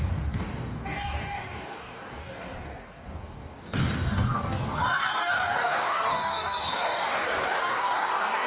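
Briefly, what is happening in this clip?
Volleyball rally in a reverberant sports hall: players and spectators shouting and calling, with sharp thuds of the ball being struck and hitting the court floor.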